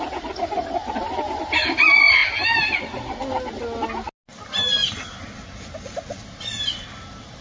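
Chickens clucking, with a rooster crowing once about one and a half seconds in, the loudest sound. After a brief break in the sound, two short high calls over quieter background clucking.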